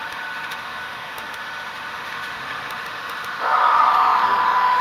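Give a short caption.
HO scale model freight train rolling by with a low running hiss and small clicks from the wheels and track.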